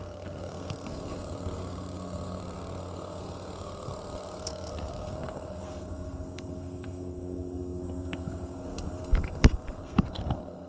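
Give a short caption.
Steady hum made of several held tones, with a few faint sharp clicks and knocks.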